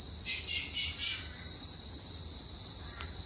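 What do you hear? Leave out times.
Steady high-pitched insect drone with wild birds calling over it: short repeated chirps and a few harsh, cawing calls.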